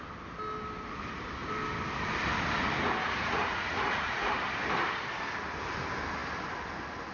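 PESA Elf EN76 electric multiple unit passing over a level crossing: a rush of wheel and rail noise swells about one and a half seconds in, peaks, then fades as the train moves away. Before the train arrives, the crossing's warning bell strikes about once a second.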